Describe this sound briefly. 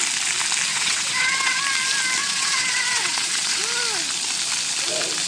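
Splash-pad fountain jets spraying water onto a wet concrete pad: a steady hiss of falling spray.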